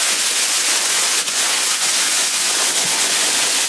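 Plastic bag holding dry cat kibble and wet canned food being kneaded and shaken by hand to mix it, a continuous rustling, crinkling hiss.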